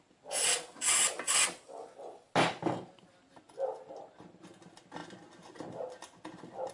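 Three short hisses of a ThreeBond aerosol lubricant sprayed at the pressure-cooker handle's stuck screw, then a sharp knock, followed by faint scraping and clicking as the handle is worked.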